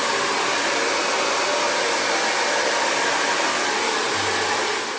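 Hair dryer running steadily, a loud even rush of blown air that falls away near the end.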